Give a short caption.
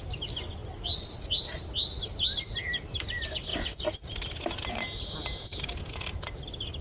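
Small birds chirping in short, rapidly repeated phrases, with scattered sharp knocks and clicks from knife work on a wooden cutting board.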